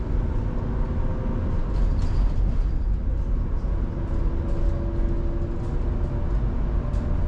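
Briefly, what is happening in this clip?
Irizar ie tram battery-electric bus running along the road, heard from inside: a steady low rumble with faint motor whines that drift slowly in pitch, and a few light clicks and rattles.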